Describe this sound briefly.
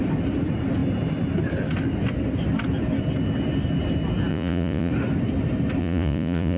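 Loud steady roar inside a jet airliner's cabin as it touches down and rolls out along the runway.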